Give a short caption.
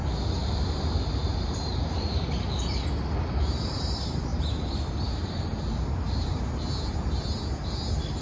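Minmin cicadas (Hyalessa maculaticollis) singing in repeated pulsing phrases over and over. A higher steady insect buzz comes and goes, over a low steady rumble.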